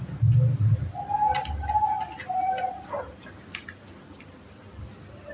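Baby monkey suckling milk from a feeding bottle: faint sucking clicks, with low gulping thuds in the first second. Between about one and three seconds in, three short, even-pitched coo-like calls follow one another.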